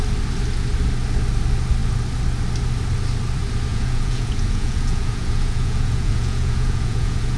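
Steady low mechanical hum, with a few faint light taps of a metal spatula against the skillet around the middle.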